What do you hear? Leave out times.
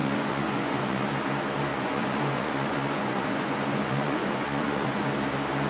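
Large metal-caged Mastercraft fan running steadily: an even rush of air with a low steady hum underneath.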